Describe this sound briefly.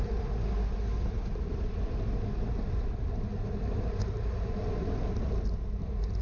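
Wind rushing over an action camera's microphone on a road bike ridden at race speed: a loud, steady rumble with a few faint ticks.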